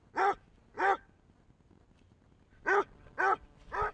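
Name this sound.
dog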